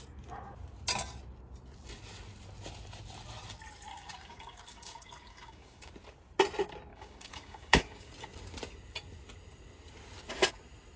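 Hot water poured from a small metal kettle into a paper-filter pour-over coffee dripper. Three sharp clinks follow in the second half, the loudest about seven and a half seconds in.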